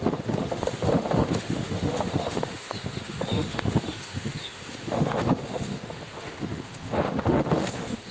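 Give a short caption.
Rustling and handling noise in irregular surges from walking through grass with a phone in hand.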